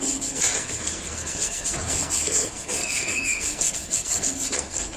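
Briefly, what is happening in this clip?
Paintbrush strokes rubbing paint onto a plastic flowerpot: faint, irregular brushing.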